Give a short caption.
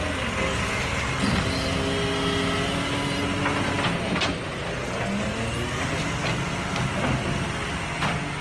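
Mercedes-Benz Econic side-loading garbage truck's diesel engine running, its pitch rising and falling repeatedly as the truck works the bins and pulls away.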